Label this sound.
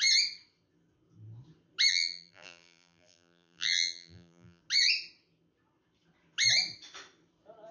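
cockatiel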